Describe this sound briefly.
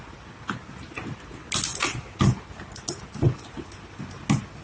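Plastic bell-push switch being handled and opened off its wall box: a dozen or so sharp little clicks and knocks of plastic at irregular intervals.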